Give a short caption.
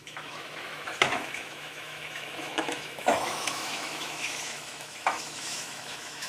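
Rice sizzling and bubbling in a pan, a steady hiss.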